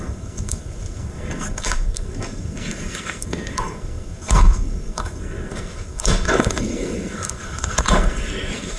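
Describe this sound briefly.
Small screwdriver and a steel wrist-pin spiral lock clicking and scraping against a piston's pin bore as the lock is worked down into its groove.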